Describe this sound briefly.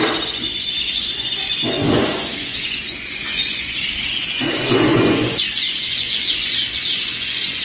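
A large chorus of domestic canaries, red-factor and lizard canaries among them, singing continuously in dense high trills and warbles.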